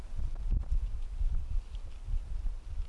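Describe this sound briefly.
Wind buffeting the camera's microphone.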